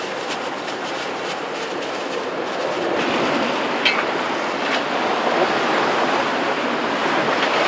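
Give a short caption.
Wind and sea rushing past a sailing yacht under way.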